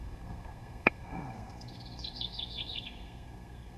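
A sharp knock about a second in, then a songbird sings one short phrase of about eight quick notes, each sliding down in pitch, the phrase falling as it goes.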